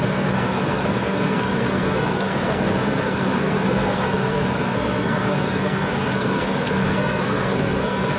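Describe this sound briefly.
Thick tteokbokki sauce simmering in a pot.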